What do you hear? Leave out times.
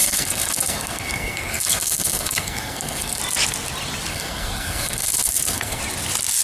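Wet cast net swishing and rustling against grass in short bursts as it is shaken and lifted.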